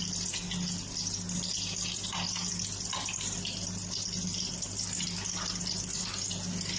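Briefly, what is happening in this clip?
Oil sizzling and crackling steadily under a moringa-leaf and egg omelette frying in a stainless steel pan.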